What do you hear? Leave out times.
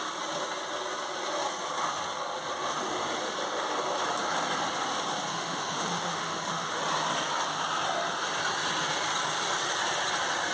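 H0-scale model trains running on the layout's track: a steady mechanical whirr and rattle that grows louder and softer as trains pass close by.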